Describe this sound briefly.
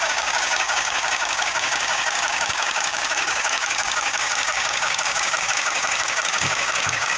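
Golden Spike cordless handheld sewing machine running and stitching along a fabric hem, a fast, even clatter.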